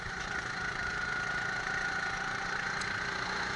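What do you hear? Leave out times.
Rental go-kart engine running steadily under throttle on a lap.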